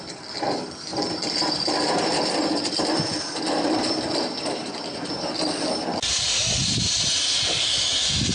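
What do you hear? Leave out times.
Narrow-gauge steam locomotive working slowly, with irregular chuffs and clanks.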